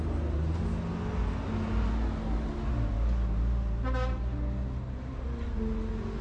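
Road traffic with a vehicle engine running low and steady, and a short car horn toot about four seconds in.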